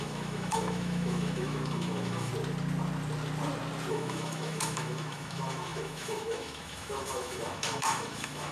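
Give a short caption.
Gear selector and shafts of a small three-speed reduction gearbox with a built-in hydraulic dump pump being worked by hand: about ten sharp metallic clicks and clunks at irregular intervals as it is shifted.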